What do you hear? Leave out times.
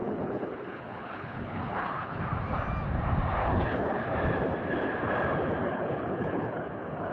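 Boeing 737-400's CFM56 jet engines during the landing roll.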